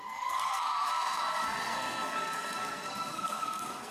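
A single long, steady high tone, held about three and a half seconds and rising slightly in pitch before fading out near the end.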